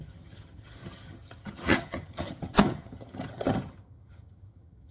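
Items being handled and shifted in a storage box: a few sharp knocks and clatter, the loudest about two and a half seconds in, then quieter rustling.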